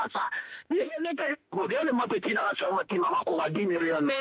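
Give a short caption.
Only speech: a person talking almost without a break, with a few short pauses.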